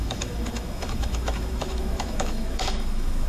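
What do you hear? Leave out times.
Typing on a computer keyboard: irregular key clicks.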